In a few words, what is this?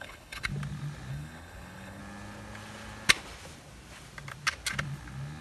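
mosquito trap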